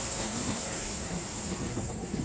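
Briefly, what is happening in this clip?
Heavy storm surf from a rough sea surge breaking and rushing over a rock seawall in a continuous loud roar, with wind rumbling on the microphone.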